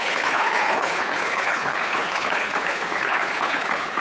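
Audience applauding, the clapping slowly tapering off.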